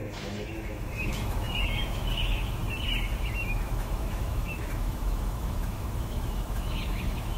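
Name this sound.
birds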